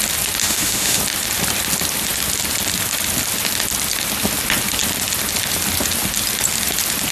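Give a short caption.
Steady rain falling, mixed with the crackle and small pops of a wood fire burning in a fireplace.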